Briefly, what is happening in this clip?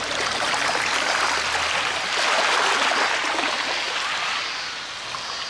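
Small waves washing over a pebble beach.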